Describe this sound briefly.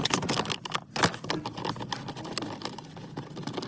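Quick, irregular light clicks and taps of hand work on a car dashboard, with tools and plastic trim parts knocking against each other.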